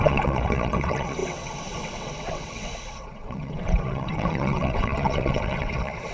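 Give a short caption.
Scuba diver breathing through a regulator underwater.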